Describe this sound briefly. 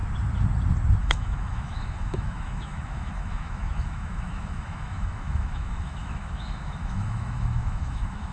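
Wind buffeting the microphone.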